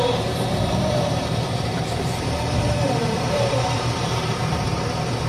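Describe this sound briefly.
Steady low rumble with faint, distant voices rising and falling over it.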